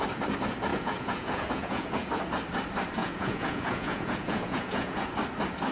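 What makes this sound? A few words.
steam locomotive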